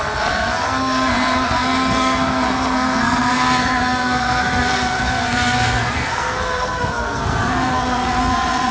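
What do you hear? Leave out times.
DJI Phantom quadcopter's propellers whining steadily, the pitch wavering up and down as the motors change speed while it hovers and pulls on a tether tied to an RC truck, trying to lift it.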